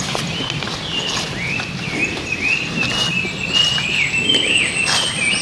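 Footsteps on the trail with a rapid series of short, high chirping notes from a small animal, starting about a second in and running for about four and a half seconds.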